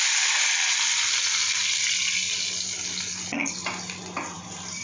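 Boiled raw mango and its cooking liquid poured into hot oil tempered with mustard seeds and dried red chillies in a steel pan: a sudden loud sizzling hiss that fades over about three and a half seconds, followed by a few clinks of a metal spoon stirring in the pan.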